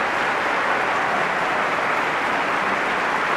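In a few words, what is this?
applause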